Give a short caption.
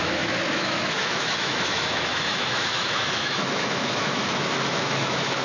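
MP 59 rubber-tyred Paris metro train running into the station along the platform: a steady rolling din of tyres and running gear.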